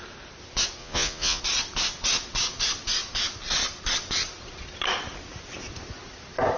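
Cooking release spray spritzed onto a metal baking sheet in about a dozen quick short hisses, three or four a second, followed by two light knocks.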